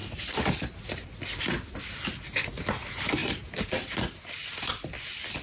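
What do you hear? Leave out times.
Paper sticker sheets rustling and crinkling as they are handled and leafed through, in many short, irregular rustles.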